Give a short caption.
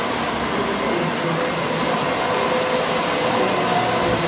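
Cooling fans of a Dell PowerEdge 2950 server and the network gear beside it running steadily, a whir with a steady whine in it. A few sharp knocks are heard through it.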